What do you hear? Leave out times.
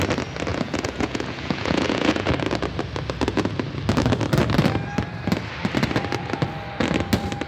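Fireworks display: a dense, continuous barrage of bangs and crackling shells.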